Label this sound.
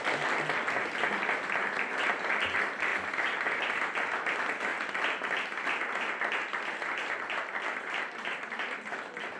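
applause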